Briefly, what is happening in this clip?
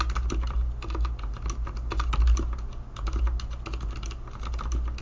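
Continuous fast typing on a YC96 mechanical keyboard fitted with Cherry MX Silent Black linear switches lubed with Krytox GPL 105. The keystrokes come as a dense, steady stream of soft clicks over a steady low hum.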